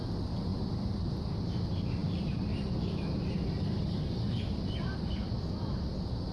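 Outdoor ambience of a steady low rumble, with a string of short, high bird chirps through the middle.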